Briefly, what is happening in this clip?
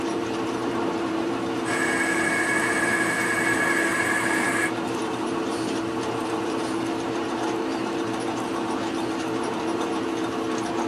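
Metal lathe running steadily while a threading tool cuts an internal 14-threads-per-inch thread.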